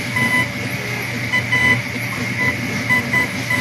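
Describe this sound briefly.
Diode laser engraver raster-engraving.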